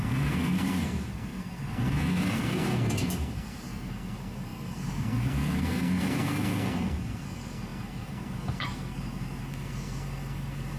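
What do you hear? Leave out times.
A 2007 Ford F-350's 6.0L Power Stroke V8 turbo-diesel, heard from inside the cab, idling and revved briefly several times, each rev a rise and fall in engine pitch.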